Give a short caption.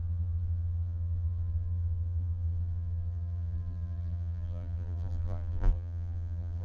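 A Chevrolet Corvette C5's LS1 V8 idling with a steady low rumble.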